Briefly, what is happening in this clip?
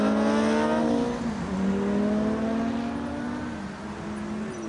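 SUV driving past close by and accelerating.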